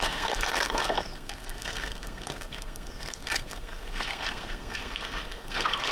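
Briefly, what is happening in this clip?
Fresh vegetables being washed by hand in water.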